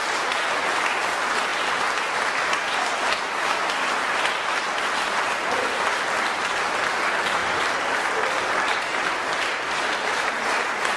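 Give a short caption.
A large concert audience applauding.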